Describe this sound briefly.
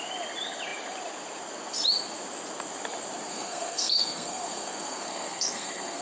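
Birds calling outdoors.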